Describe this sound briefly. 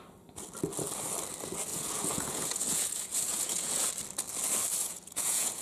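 Plastic packing film crinkling and rustling as it is pulled back and the vacuum's metal extension tube is lifted out of its foam tray.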